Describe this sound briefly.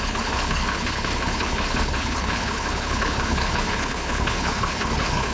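Six-cylinder engine of a Claas Matador Gigant combine running steadily and evenly, in good running order.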